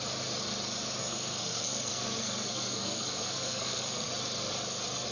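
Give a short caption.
Homemade bandsaw mill driven by an 8 hp single-cylinder gasoline engine, running steadily while its band blade is pushed through a log.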